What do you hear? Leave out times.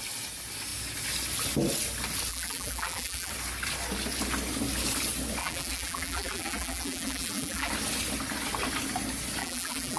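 Running tap water splashing into a stainless steel sink as cutleaf coneflower greens are rinsed in a bowl of water and lifted out by hand.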